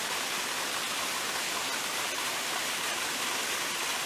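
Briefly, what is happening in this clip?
Mountain torrent rushing.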